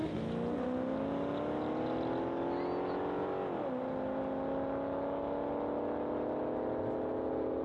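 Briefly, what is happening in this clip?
Drag race launch of a classic Ford Mustang fastback and a BMW E36 Compact.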